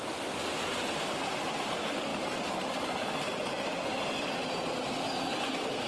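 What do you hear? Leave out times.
Freight train of autorack cars rolling past close by.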